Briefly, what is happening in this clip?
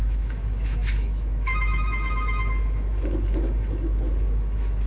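Steady low rumble of an ES2G "Lastochka" electric train running at speed, heard from inside the carriage.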